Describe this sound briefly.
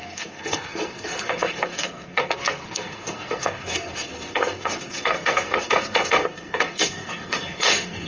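Palmyra sprout rubbed to and fro on a flat stainless steel grater over a steel plate.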